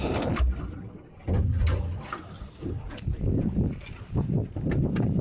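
Wind buffeting the microphone over water slapping against a small boat's hull, in uneven gusts with a short lull about a second in.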